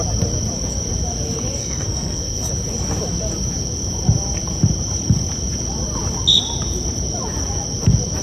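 Crickets trilling steadily in the background, with a few short dull thumps of a jokgu ball about halfway through and again near the end.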